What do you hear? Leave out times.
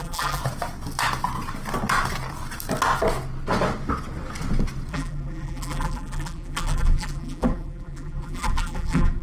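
Hands opening a hockey-card box and handling its cardboard packaging and plastic-cased cards on a glass counter: scattered sharp clicks, taps and short rustles, with a faint steady hum underneath.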